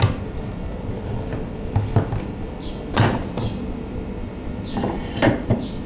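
Scattered light clicks and taps of metal parts being handled on a hand-operated button-badge press with a 44 mm die, the sharpest click about three seconds in.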